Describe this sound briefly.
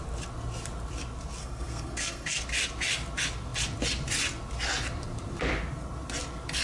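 Thick, softened frozen acrylic paint being scraped and smeared across a surface.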